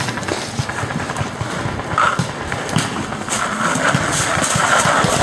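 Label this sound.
paintball gun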